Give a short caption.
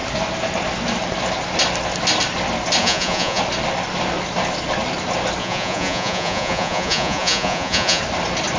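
Large aquarium's water running and trickling steadily, with a low steady hum from the tank's equipment and many irregular sharp plops and clicks at the water.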